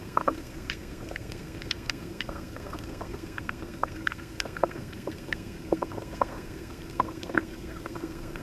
hydrophone in the calm waters of the marina
Platanias, Greece, 26 April 2019